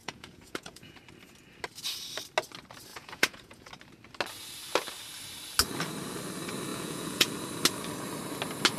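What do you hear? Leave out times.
Wood fire crackling and popping in a small tent wood stove, mixed with scattered clicks and knocks of gear being handled.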